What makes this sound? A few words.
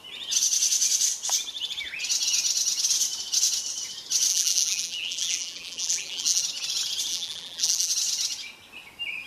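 insects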